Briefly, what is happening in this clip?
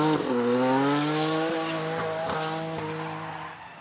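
Drift cars sliding sideways, their engines revving hard over squealing tyres, the engine note dipping and climbing as the throttle is lifted and reapplied.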